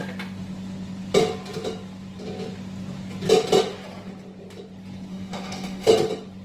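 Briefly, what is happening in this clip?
Metal spatula and utensils clinking and scraping against a wok and pots while food is stirred and fried.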